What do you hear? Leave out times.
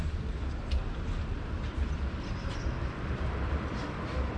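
City street ambience.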